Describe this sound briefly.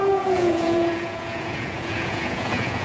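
Express train locomotive sounding a long multi-tone horn blast as it nears.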